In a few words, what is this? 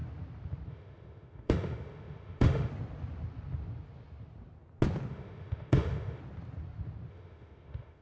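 fireworks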